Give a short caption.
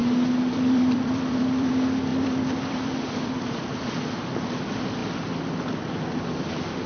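Motorboats running under way on outboard power, mostly the hiss of water wash with wind on the microphone.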